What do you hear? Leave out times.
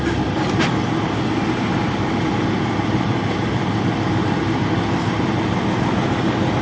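A truck's diesel engine running, with tyre and road noise, as the lorry drives at low speed.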